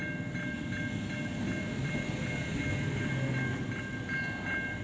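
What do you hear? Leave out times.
Intermodal freight train's container and tank-container wagons rolling steadily past at close range, a continuous rumble of wheels on rail over a steady high-pitched ringing.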